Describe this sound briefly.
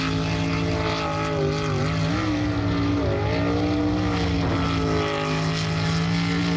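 Jet sprint boat's engine running hard at high revs, the pitch dipping briefly and recovering several times through the course's turns, over the rush of the water jet and spray.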